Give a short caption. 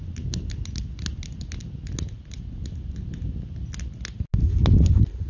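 Wood campfire of split logs burning, crackling with irregular sharp pops over a steady low rumble.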